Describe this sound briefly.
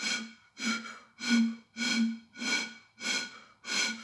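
Rhythmic puffs blown into the mouth of a glass beer bottle.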